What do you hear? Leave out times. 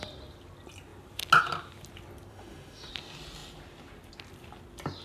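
Metal spoon stirring thick semolina batter in a stainless-steel bowl: soft wet squishing and scraping, with a few sharper clinks of the spoon against the bowl's side.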